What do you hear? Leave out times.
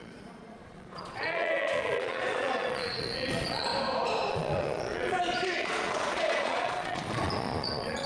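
A basketball bouncing on a hardwood gym floor during play, echoing in a large hall, with players' voices calling out on the court.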